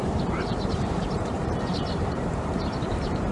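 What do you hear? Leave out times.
Wind blowing over the microphone.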